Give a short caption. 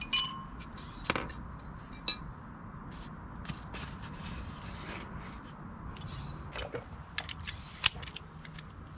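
Metal hand tools and parts clinking and clicking as they are handled, a few strikes ringing briefly, over a steady low hum.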